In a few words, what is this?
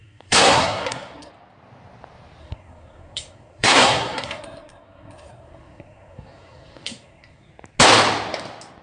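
pistol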